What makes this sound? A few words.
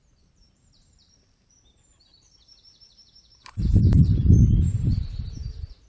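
birds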